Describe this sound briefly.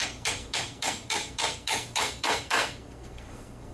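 Hammer tapping a 2-inch wooden dowel pin into a hole in a wooden table frame.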